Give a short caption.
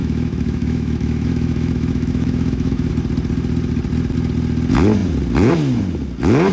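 Kawasaki Ninja ZX-10R's inline-four idling through an aftermarket exhaust.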